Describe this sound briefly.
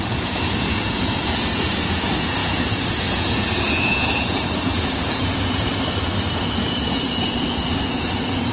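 Intercity train of passenger coaches with an electric locomotive rolling past over the rails, a steady rumble of wheels on track.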